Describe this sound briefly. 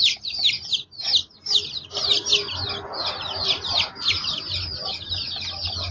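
A flock of young chicks peeping nonstop.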